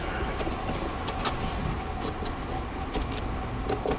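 Felt-tip marker making short, faint scratches and taps as it marks steel rivet heads on the metal tunnel panel, with a slightly louder tap near the end.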